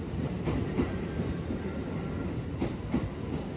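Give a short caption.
JR East E231 series electric train running past along the platform, a steady rolling rumble with regular clacks of the wheels over rail joints.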